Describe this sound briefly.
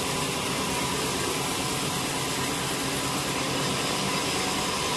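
Horizontal band sawmill running and cutting through a teak log, a steady hiss with a faint whine.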